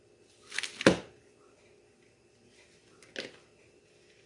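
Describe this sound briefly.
Kitchen handling noises as mozzarella slices are taken from their package and laid into a metal muffin tin: a few short rustles and a small click.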